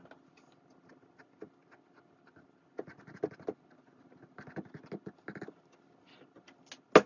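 Small taps and clicks of a paintbrush and tools being handled on a work table, over a faint steady hum, with two sharp clicks close together near the end.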